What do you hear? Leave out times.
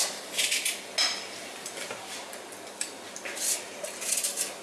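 Kitchen knife cutting an apple on a wooden cutting board: irregular knocks and clicks of the blade against the board, with apple pieces dropped into a blender jug.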